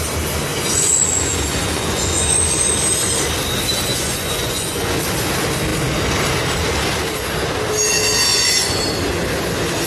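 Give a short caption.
Freight train cars rolling past with a steady low rumble, their wheels giving off high-pitched squeals that come and go, over and over.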